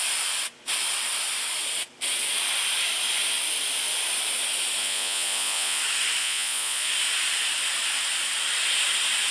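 Iwata gravity-feed airbrush spraying paint: a steady hiss of air and paint. It cuts out briefly twice, about a half and two seconds in, then runs on.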